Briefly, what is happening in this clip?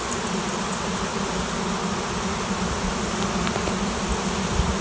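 A swarm of honey bees buzzing as they fly in and cluster on a swarm trap: a steady, even hum of many wingbeats.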